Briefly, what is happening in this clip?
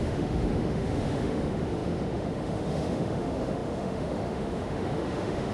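Steady low rushing noise that rises and falls in slow swells.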